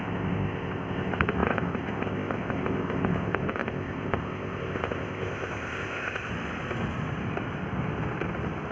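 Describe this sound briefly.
Motorbike engine running steadily at cruising speed, with a constant low hum under road and wind noise from riding.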